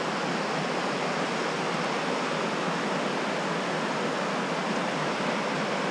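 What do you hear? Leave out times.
Steady rushing of a river running over rocks, an even wash of water noise with no distinct splashes.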